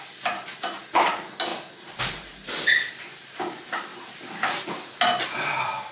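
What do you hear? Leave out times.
A cooking utensil stirring and scraping food around a frying pan on the stove.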